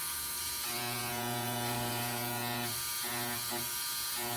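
Electric engraver buzzing as its rapidly vibrating tip engraves letters into a sheet of aluminum. The buzz is steady and changes in tone in short stretches from about three seconds in.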